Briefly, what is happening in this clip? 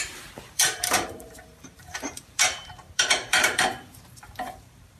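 Socket ratchet wrench clicking in quick runs as the muffler flange bolts are tightened down onto the exhaust manifold.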